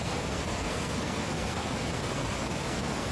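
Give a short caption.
Creek water rushing steadily over a concrete weir and down through boulders, a loud even rush with no breaks.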